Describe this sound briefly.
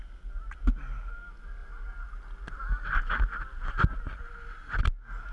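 Lake water lapping and slapping around a head-mounted camera at water level, with several short sharp splashes against it, over a steady high whine and a low rumble.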